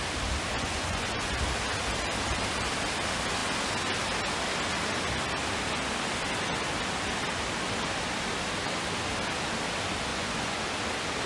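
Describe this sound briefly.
Steady, even rushing of a large indoor waterfall, a constant wash of falling water with no breaks.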